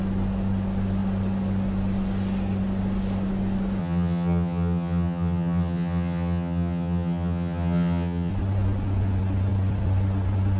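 A steady low hum over a faint hiss, with its pitch balance shifting slightly about eight seconds in.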